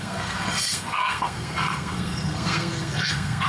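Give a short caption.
Knife scraping and cutting a whole fish on a wooden chopping board, in a series of short rasping strokes.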